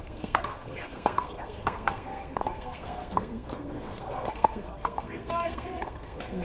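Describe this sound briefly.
Background voices talking, with sharp, irregularly spaced pops of hard pickleball paddles striking plastic pickleballs.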